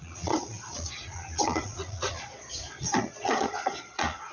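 Hard plastic clicking and knocking as the clear lid of an Oxone mini chopper is handled over its bowl of garlic and shallot cloves, about eight separate light taps.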